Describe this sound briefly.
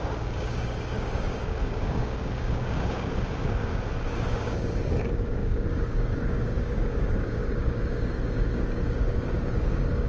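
BMW R1200GS boxer-twin motorcycle being ridden, with its engine under heavy wind rumble on a helmet-mounted lavalier mic.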